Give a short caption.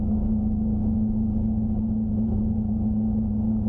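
Triumph Dolomite Sprint race car's slant-four engine running hard under load, heard from inside the cabin.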